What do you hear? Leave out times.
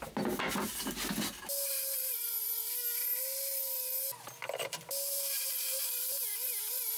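Trim router motor running with a steady high whine.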